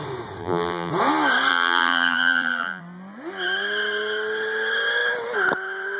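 Honda CBR600 inline-four sport bike revved in a few quick blips, then held at high revs with the rear tire spinning and squealing. The revs dip briefly about halfway through, then climb and hold again. The tire squeal is the wheelspin of a lowered, stretched bike that can't get traction.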